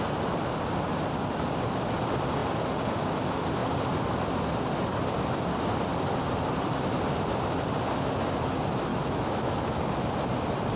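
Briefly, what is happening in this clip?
Steady wind rush over the microphone of a motorcycle-mounted action camera at road speed, with a faint, even engine hum underneath.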